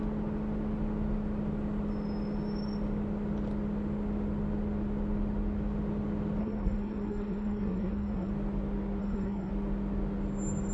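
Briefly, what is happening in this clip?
Off-road vehicle's engine running steadily at a near-constant pitch over a low rumble of driving noise.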